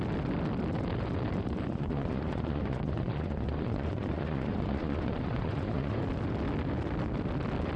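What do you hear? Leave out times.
Kawasaki KLE 500's parallel-twin engine running as the motorcycle is ridden.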